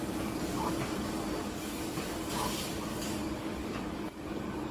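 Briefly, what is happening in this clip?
Metal shaper running, its ram stroking back and forth as a high-speed steel tool planes gear-rack teeth into a steel drill-press quill sleeve.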